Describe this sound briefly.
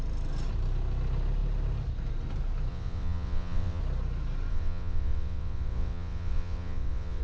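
Off-road 4x4's engine running at low revs with a steady low drone, heard from inside the cabin.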